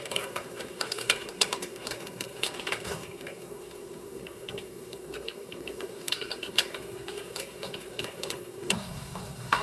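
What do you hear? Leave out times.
Plastic zip ties being pulled tight, their ratchets giving faint, irregular runs of small clicks.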